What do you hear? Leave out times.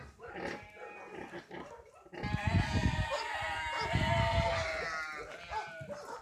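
Several young farm animals bleating.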